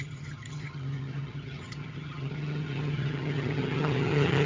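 A motor vehicle's engine running and growing steadily louder, loudest near the end as it comes close. A few faint clicks in the first second.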